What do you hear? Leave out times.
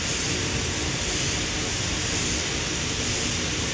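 Steady hiss of compressed air from a gravity-feed spray gun spraying car paint.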